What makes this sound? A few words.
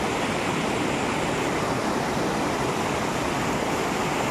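river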